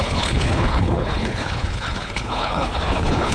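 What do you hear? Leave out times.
Enduro motorcycle ridden over rough terrain, its engine running under heavy wind noise on the onboard microphone, with frequent short knocks from the bike over the ground.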